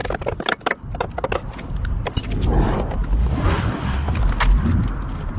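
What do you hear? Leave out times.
A run of small metallic clicks and clinks from parts being handled.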